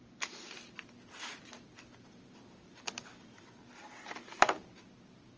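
Handling noise: a few sharp clicks and short rustles as a hand-held camera is moved about, the loudest click a little past the middle.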